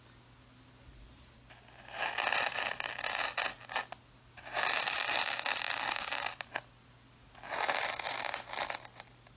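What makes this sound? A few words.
sand scraping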